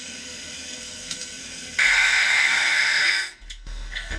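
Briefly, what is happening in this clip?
Steady hiss of air venting from a hyperbaric dive chamber as it is decompressed to a shallower stop.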